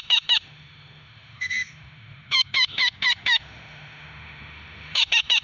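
Alexandrine parakeet calling: three bursts of quick, harsh, repeated screeches, five to seven in each burst, with a single rougher squawk between the first two.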